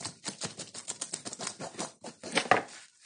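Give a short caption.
Knife scraping the scales off a large raw fish.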